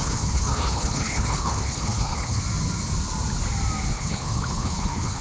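Wind buffeting the microphone with a low rumble, while a faint distant siren wails, its pitch sliding slowly down and up.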